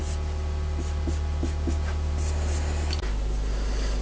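Marker pen drawn across paper in a series of short scratchy strokes, about seven in all, as lines are underlined. A steady low electrical hum runs underneath.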